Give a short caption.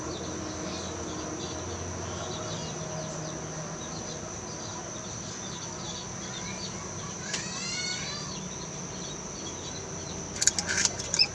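Hatching chicken chick peeping faintly inside an egg incubator: a few short falling peeps now and then over a steady low hum and a constant high tone.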